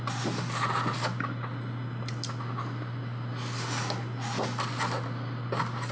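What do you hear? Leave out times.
Paper pages of a softcover coloring book turned by hand: a few soft rustles and flaps.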